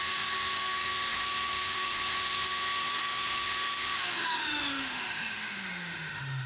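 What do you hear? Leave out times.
High-speed countertop blender running, blending soaked cashews with liquid into a smooth dressing.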